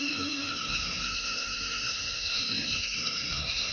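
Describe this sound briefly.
Electric deep-drop fishing reel motor running with a steady whine, winding line in from depth.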